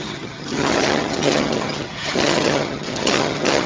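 Writing by hand on a board in a series of scratchy strokes, about four in a few seconds.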